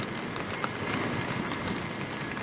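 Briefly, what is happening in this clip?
Rain falling, a steady hiss with many irregular sharp taps of drops striking close by.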